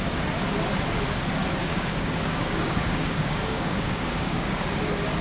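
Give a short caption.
Passenger boat under way on a lake: a steady rush of water churned along the hull and wake, with a low steady hum beneath.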